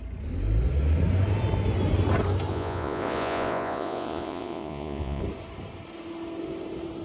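Diesel engine of a 1999 New Holland LS170 skid steer running as the machine drives close by and then away. The engine is loudest in the first three seconds and eases off after that, leaving a lighter running sound with a steady hum.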